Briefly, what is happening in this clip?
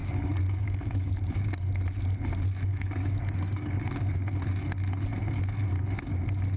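Steady wind rush and road rumble picked up by a GoPro Hero 2 mounted on a moving bicycle's seat post, with a constant low hum under it.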